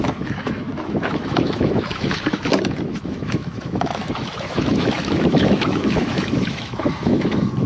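Wind buffeting the microphone with a steady low rumble, and scattered sharp clicks and knocks from the fishing rod and line being handled as the line is pulled in by hand.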